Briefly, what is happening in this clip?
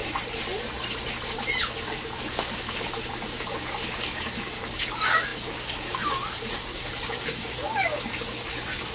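Steady trickle of running water.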